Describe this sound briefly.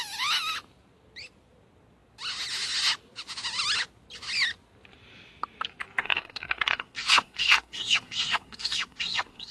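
Squirrel calling: dozens of short, harsh chattering calls, some sliding up and down in pitch, in irregular clusters with brief gaps.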